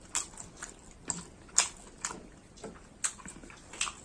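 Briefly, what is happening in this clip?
Close-miked eating sounds of a person chewing a mouthful of pork curry and rice.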